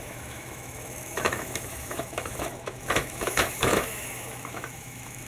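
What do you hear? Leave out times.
Irregular plastic clicking and rattling as a toy articulated bus is handled and rolled over plastic Lego rail track, in clusters of quick clicks for most of the stretch.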